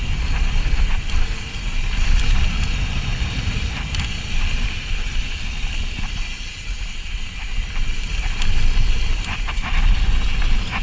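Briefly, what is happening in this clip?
Ibis Ripley mountain bike descending a dirt trail at speed: a steady rumble of wind on the microphone and tyres rolling over dirt, with a few sharp knocks as the bike rattles over bumps.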